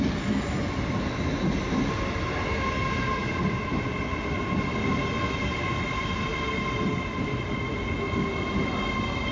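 A train running by: a continuous rail rumble with a few irregular knocks, and several steady high-pitched tones held over it.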